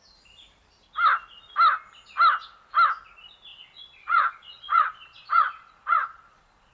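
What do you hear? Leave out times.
A crow cawing in runs of four evenly spaced caws.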